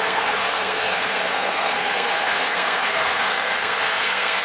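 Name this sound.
steam locomotive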